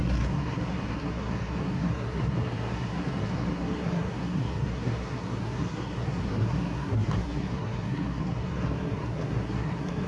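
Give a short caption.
Steady road and engine noise heard from inside a moving car, mostly a low rumble.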